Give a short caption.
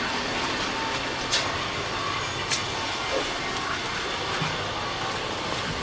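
Water running and splashing from hoses onto a wet concrete floor, a steady rushing, with scattered small knocks and clicks.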